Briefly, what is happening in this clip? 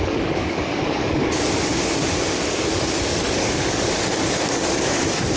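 Red Sea surf washing and breaking over rocks in a strong wind, a steady rush of water with gusts of wind buffeting the microphone.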